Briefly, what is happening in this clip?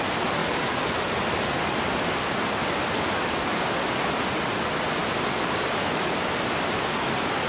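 Small river waterfall pouring over rocks, a steady, even rush of water that does not change.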